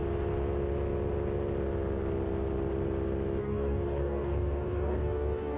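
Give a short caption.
Paramotor engine and propeller running steadily in flight, its pitch rising and easing back a few times. A low rumble runs underneath.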